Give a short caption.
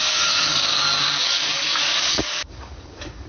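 Angle grinder with a cutting disc cutting through a steel bolt clamped in a vise.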